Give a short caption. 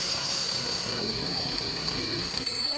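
Heavy trucks driving past: diesel engines running over loud tyre and road noise.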